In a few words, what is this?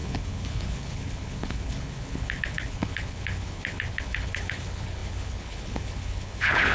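mobile phone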